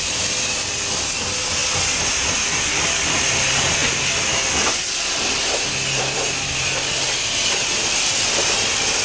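Car wash pressure-washer lance spraying water onto a car: a steady hiss of spray, with a faint low hum underneath.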